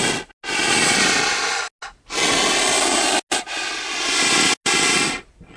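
Rhinoceros breathing out in a run of hissing puffs, about five, each a second or so long with a faint tone running through it and each cut off abruptly.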